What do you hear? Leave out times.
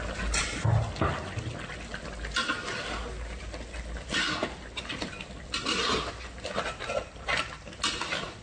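Crab rendang simmering in a wok.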